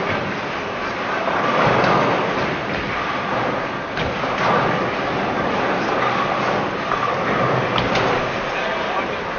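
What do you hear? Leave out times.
Busy bowling centre: a steady murmur of many voices, with the rumble of bowling balls rolling down the lanes and a few sharp clatters of pins.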